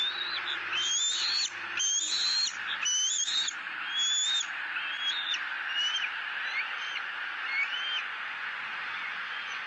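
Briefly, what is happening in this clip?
Bald eagles calling.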